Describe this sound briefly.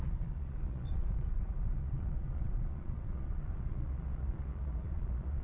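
DAF lorry's diesel engine running, heard from inside the cab.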